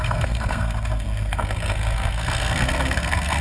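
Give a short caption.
ATV engine running continuously under load while the quad is ridden along a dirt track, heard close up from its own handlebars.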